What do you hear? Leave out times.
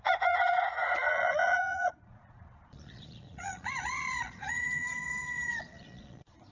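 Roosters crowing: three cock-a-doodle-doos one after another, the last one shorter than the first two.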